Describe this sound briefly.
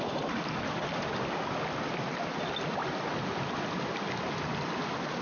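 Mountain stream rushing over rocks, a steady wash of water.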